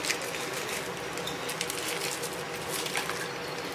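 Thin plastic bag crinkling and rustling in the hands as its contents are shaken out into a pot, with a faint steady hum underneath.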